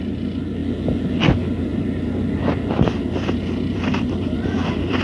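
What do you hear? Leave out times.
Several sharp taps and clicks spread out over a low steady hum.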